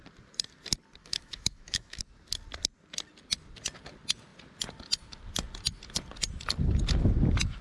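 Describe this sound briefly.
Ratcheting PVC pipe cutter clicking over and over as it is squeezed shut through white PVC pipe.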